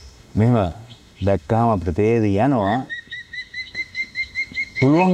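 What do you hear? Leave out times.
A bird calling.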